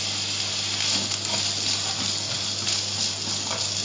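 Diced onion and green pepper sizzling in olive oil in a frying pan, a steady crackling hiss over a low hum. A wooden spatula stirs through the vegetables near the end.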